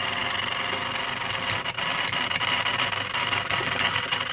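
EBM-papst M4Q045 shaded-pole fan motor running on the bench with a steady whine, joined about a second in by fast irregular ticking and rattling. It sounds bad; the owner puts it down to its worn sleeve bearings.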